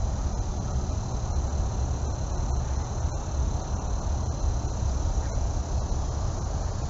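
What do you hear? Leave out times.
Steady high-pitched chorus of insects, an unbroken shrill, over a low steady rumble.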